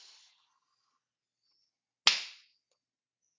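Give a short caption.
Hands smacking together or against the body while signing: a few light slaps and taps.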